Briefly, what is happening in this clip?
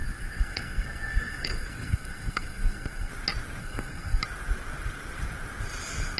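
Low rumble of a mountain bike rolling over paving stones.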